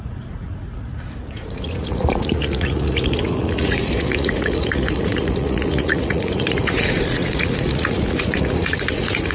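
Hot oil sizzling in a frying pan as seasoned pieces of iguana meat fry, with frequent crackles and pops. The sizzle starts about one and a half seconds in and grows denser.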